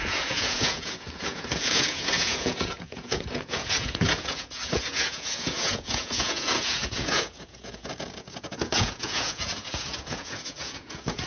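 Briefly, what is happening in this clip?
Utility knife cutting through half-inch pink XPS foam insulation board in irregular scratchy strokes with sharp clicks. Later the cut foam piece is lifted and worked free by hand, knocking and flexing.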